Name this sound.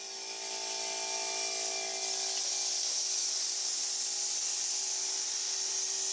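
air compressor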